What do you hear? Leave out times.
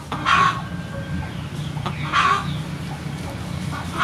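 Chickens clucking.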